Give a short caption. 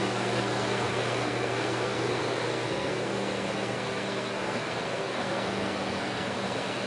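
Steam-hauled passenger coaches rolling past on the track: a steady rolling noise of steel wheels on rail, with a low hum underneath.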